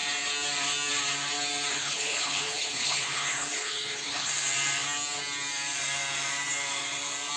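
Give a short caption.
Braun Series 3 ProSkin 3010s electric foil shaver running as it is drawn over two-day stubble under the chin and on the neck: a steady buzz whose pitch wavers slightly.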